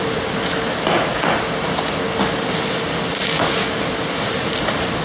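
A baby's hands slapping and tapping a plastic high-chair tray: two sharp taps about half a second in, then a few lighter taps a couple of seconds later.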